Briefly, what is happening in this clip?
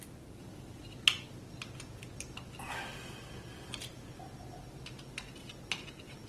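Scattered small clicks and taps from handling a plastic garage door opener wall control and its wiring.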